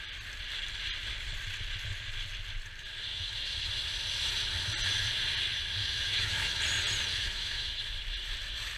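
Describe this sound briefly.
Skis sliding and scraping over packed snow on a downhill run, the hiss swelling and easing as the skier goes, with wind buffeting the microphone as a low rumble.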